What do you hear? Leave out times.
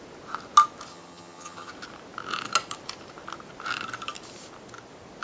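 Handheld double-sided tape runner drawn across card stock in several short strokes, its winding mechanism clicking and rattling.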